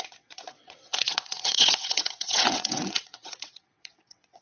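Plastic wrapper of a 2019 Bowman baseball card pack being torn open and crinkled: a dense crackle for about two seconds starting about a second in, with a few scattered clicks around it.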